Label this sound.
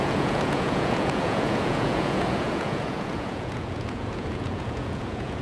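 water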